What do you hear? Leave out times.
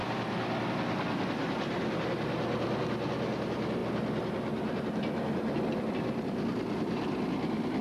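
Double-decker bus engine running close by.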